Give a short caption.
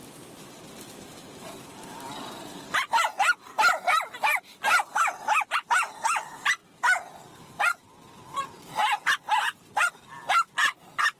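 Two Bichon Frise dogs, a puppy and an older dog, barking and yapping at each other while play-fighting.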